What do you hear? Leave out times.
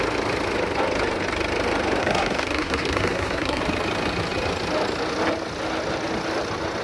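Diesel engine of a CFR 060-DA (LDE2100) diesel-electric locomotive, a Sulzer 12LDA28, running loud and steady with a deep throb.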